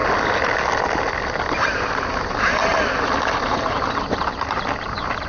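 Electric motor and propeller of an FMS P-39 Airacobra 980 mm RC plane taxiing on asphalt, a whine that rises and falls in pitch with the throttle.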